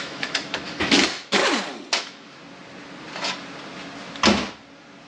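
Air-powered wrench run in several short bursts against bolts on an automatic transmission, each burst a loud hiss and whir that winds down in pitch. A few light metal clicks come before the first bursts.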